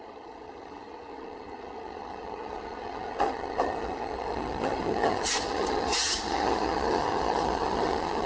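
VIA Rail passenger train passing close by, led by an F40PH-2 diesel locomotive: the running of engine and wheels grows louder as it approaches, then holds steady as the coaches roll past. From about three and a half seconds in, several sharp clicks from the wheels on the track stand out, the loudest of them just before the locomotive clears.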